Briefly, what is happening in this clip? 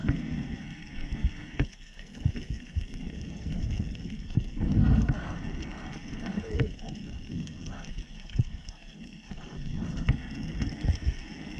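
Underwater reef ambience: a continuous irregular crackle of sharp clicks from snapping shrimp, over an uneven low rumble of water movement.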